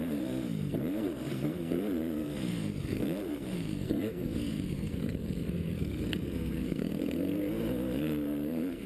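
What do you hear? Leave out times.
Motocross bike engine at racing speed, revving up and down over and over as the rider accelerates, shifts and backs off for the track's straights and turns.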